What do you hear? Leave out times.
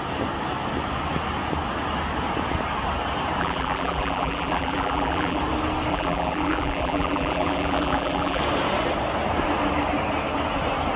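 Jet airliner on final approach and landing, its engines a steady rushing rumble that grows louder as it comes closer.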